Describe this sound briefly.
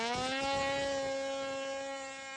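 Snowmobile engine revving hard for a wheelie: the pitch rises quickly.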